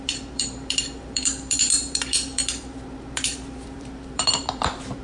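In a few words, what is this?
spoon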